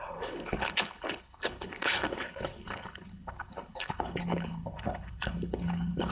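Close-miked eating of spicy instant noodles with chopsticks: noodles slurped into the mouth, then chewed with many small wet mouth clicks. The loudest sound is a short slurp about two seconds in.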